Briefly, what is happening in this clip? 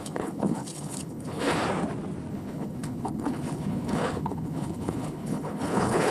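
Automatic car wash heard from inside the car: scattered clicks and knocks against the body, with two swells of rushing noise as the wash equipment passes over.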